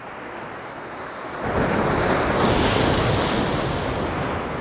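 Sea waves washing against the shore. A wave breaks with a splash of spray, swelling up about one and a half seconds in and slowly fading, with wind on the microphone.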